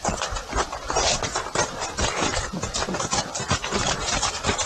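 Horses walking on a snowy trail, their hooves clip-clopping in a quick, irregular series of faint knocks.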